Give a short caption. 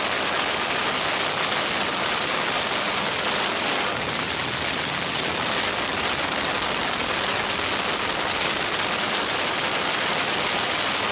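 Hirth F33 single-cylinder two-stroke engine of a MiniMax ultralight running steadily in cruise flight, mixed with loud, steady wind rush on a helmet-mounted microphone.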